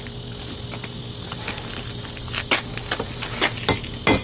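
Hand hammer striking glowing steel held on an anvil in forge-welding blows: a few light taps from about halfway in, then harder blows, the loudest near the end. A low steady hum runs underneath.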